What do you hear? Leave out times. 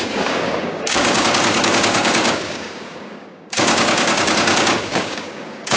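Pan-fed Degtyaryov DP-pattern light machine gun firing several bursts on full auto.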